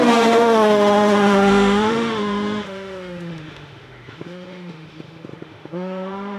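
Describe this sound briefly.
Rally cars at full throttle on a gravel forest stage, engines revving hard and changing up through the gears as they pass. There are two long loud passes, with shorter snatches of other cars cut in between.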